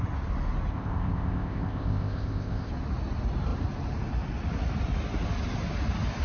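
City street ambience: steady road traffic noise from passing cars, a continuous rumble and hiss that grows brighter in the second half.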